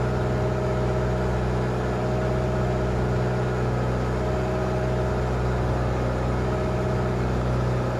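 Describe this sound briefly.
Fishing boat's engine running steadily under way in a heavy sea, its drone over the rush of wind and water.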